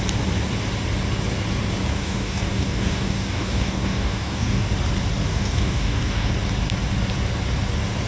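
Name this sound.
outdoor ambience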